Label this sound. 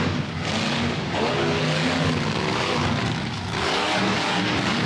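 monster truck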